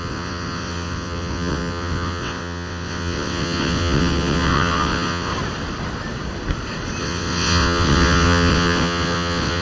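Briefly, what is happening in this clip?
Small Gulf of Mexico waves breaking and washing up a sand beach, with wind buffeting the microphone.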